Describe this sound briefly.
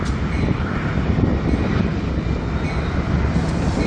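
Several Union Pacific diesel-electric locomotives running past together: a steady low engine drone mixed with wheel and rail noise.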